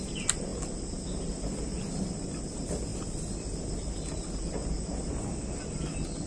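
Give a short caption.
Steady high-pitched chirring chorus of insects such as crickets, with scattered sharp clinks of a metal spoon and fork against a plate.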